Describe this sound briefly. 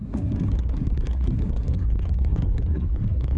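Vehicle driving along a forest track: a loud, steady rumble of engine and road noise with wind buffeting the microphone.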